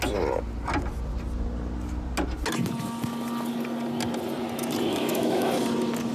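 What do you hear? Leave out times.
Light metallic clicks and rattles of a truck door's latch pull rod and its retaining clip being handled inside the open door shell.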